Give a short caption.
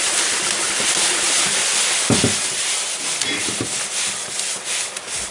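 Liquid nitrogen poured into a plastic tub, hissing and boiling off around a submerged rubber toy.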